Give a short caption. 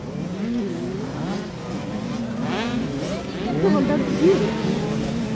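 Several small two-stroke 65cc motocross bikes revving hard around the dirt track, their engine notes repeatedly climbing and dropping through the gears.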